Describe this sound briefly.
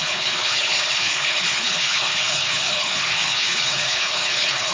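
CNC router spindle running with an end mill cutting a pocket in 19 mm MDF.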